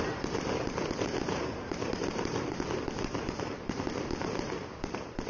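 Ground-launched fireworks spraying sparks: a continuous hiss broken by rapid, irregular sharp cracks, several a second.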